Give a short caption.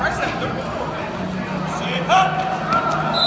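Coaches and players calling out and shouting in a large, echoing indoor hall, with a few sharp thumps of footballs being caught.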